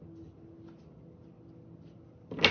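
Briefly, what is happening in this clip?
Tarot cards being pulled from the deck and put down on a table.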